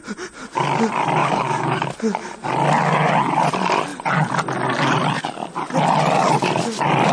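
Dog growling, setting in about half a second in and running on with a couple of short breaks.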